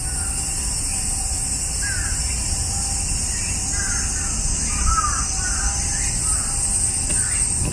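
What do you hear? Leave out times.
A steady high-pitched drone of cicadas singing in the trees, the summer insect chorus, with short bird calls scattered through it.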